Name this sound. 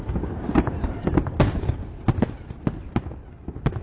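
fireworks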